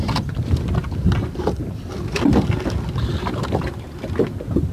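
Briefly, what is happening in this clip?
Water sloshing against a small fishing boat's hull.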